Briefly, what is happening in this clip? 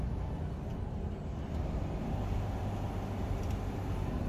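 Steady engine and road noise inside a truck cab cruising at highway speed, a low rumble under a constant hiss of tyres and wind.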